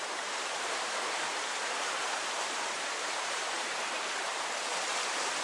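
Mountain stream running fast over rocks and through rapids: a steady rushing of water.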